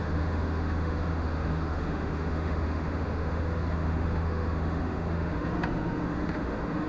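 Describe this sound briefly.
Land Rover Defender engine running at low revs in first gear, heard from inside the cab as a steady low drone.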